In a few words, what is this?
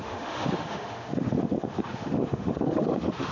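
boat engine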